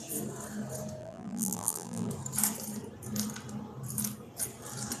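Irregular clicks and rustling with light metallic jingling, over a faint low hum that pulses about twice a second.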